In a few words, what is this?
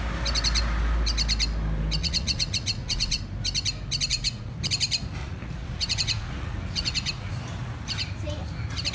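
myna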